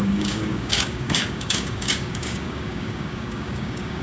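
A handful of short scrapes and taps from a palette knife working paint on a palette, bunched in the first two and a half seconds, over a steady low room hum.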